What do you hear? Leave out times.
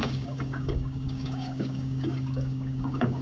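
Baitcasting reel being wound in, with small clicks and handling noise, over water lapping at the boat's hull. A steady low hum runs underneath.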